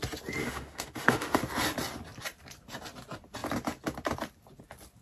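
Scissors snipping and slicing through the plastic wrap on a cardboard box, a run of irregular small clicks and crinkly rasps.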